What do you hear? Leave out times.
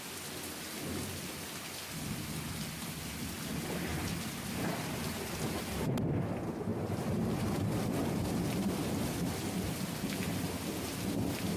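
Steady heavy rain falling.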